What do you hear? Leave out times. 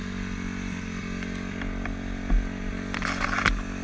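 Engine of a small off-road motorbike running under way over rough ground: a steady drone that drops off briefly.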